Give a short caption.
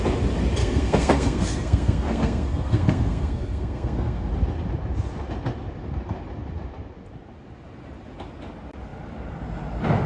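Tobu 500-series Revaty limited express passing through the station without stopping, its wheels clattering over the rail joints.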